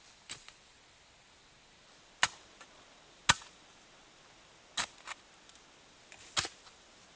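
A shovel blade cutting into forest soil, a sharp strike every second or so, about eight in all, the loudest about three and a half seconds in.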